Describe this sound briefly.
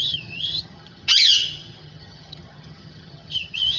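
Indian ringneck and Alexandrine parakeets calling: short chirps in quick runs of two or three.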